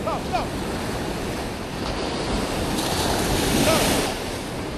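Ocean surf breaking and washing up the beach, with one wave crashing louder about three to four seconds in.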